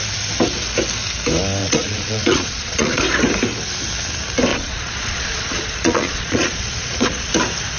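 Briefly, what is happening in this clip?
Shrimp and garlic sizzling in hot oil in a nonstick frying pan, a steady hiss broken by frequent clicks and scrapes of a metal fork and slotted spatula stirring them against the pan.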